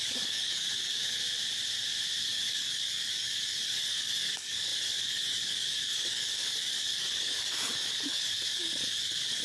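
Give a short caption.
Steady insect chorus, a continuous high-pitched buzzing drone that does not change.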